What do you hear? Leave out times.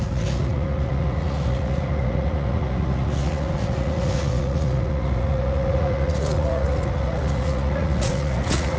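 Grapple saw truck's engine running steadily under crane work, with a constant whine over a low, pulsing rumble.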